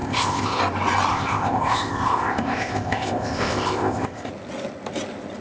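A spoon stirring thick sauce in a large stainless steel stockpot, scraping around the pot in irregular repeated strokes. About four seconds in the sound drops away to a few faint scrapes.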